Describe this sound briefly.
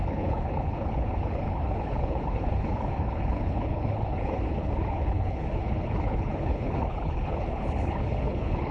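Passenger train running at speed along the line: a steady, loud rumble and rush of wheels on track.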